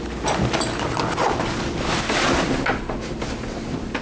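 Scattered rustling and a few short clicks and knocks over a faint steady room hum, the sharpest click about one and a half seconds in.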